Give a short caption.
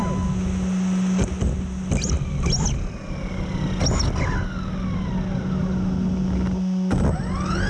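RC car's electric motor whining in short bursts of throttle, its pitch rising and falling.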